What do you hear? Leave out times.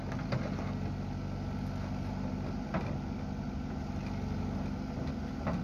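Backhoe loader's diesel engine running steadily under load as its rear bucket digs into rocky earth, with scattered sharp knocks and scrapes of stone against the bucket.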